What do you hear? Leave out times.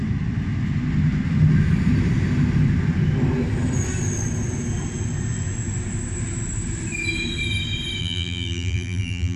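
Locomotive-hauled passenger train arriving at a platform.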